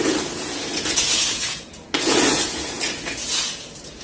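Dry breakfast cereal poured from its container into a bowl, rattling and rustling in two pours split by a short pause about two seconds in.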